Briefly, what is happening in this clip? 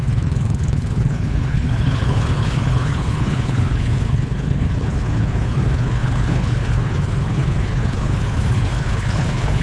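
Motor scooter riding along a road, its small engine running steadily under a constant rush of road and wind noise.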